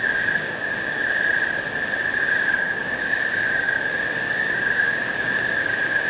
Soundscapes > Nature
NightAmbiance RockyMountains
Field recording of a backyard on a summer night in the Rocky Mountains with sounds of insects and intermittent wind.
leaves, nature, wind, night, field-recording, summer, insects